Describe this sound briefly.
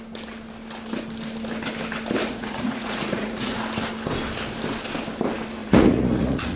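Hydraulic waste press ram pushing mixed garbage across the steel floor of the press container, over the steady hum of the hydraulic pump.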